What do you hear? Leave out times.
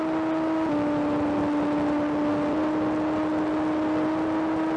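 Motor and propeller of an FPV flying-wing RC plane, heard from the camera on its airframe: a steady propeller whine at constant throttle over rushing wind.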